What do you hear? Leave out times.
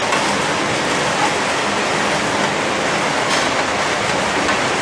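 Steady hiss of heavy rain in a thunderstorm, with a few sharp ticks scattered through it.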